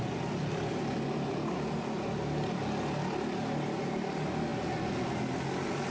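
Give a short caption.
Several motorcycles riding round the vertical wooden wall of a Wall of Death drum, their engines running hard in one loud, continuous drone.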